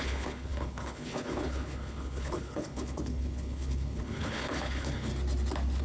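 Cotton bud rubbing and scrubbing inside the plastic motor bogie housing of a Lima model locomotive: faint, irregular scratching with small ticks, over a low steady hum.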